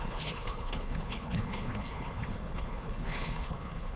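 A person chewing a mouthful of fried chicken, with small crunches and wet mouth clicks, over a steady low hum.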